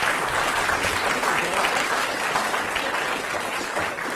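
Audience applauding, many hands clapping at once, steady and then easing off near the end.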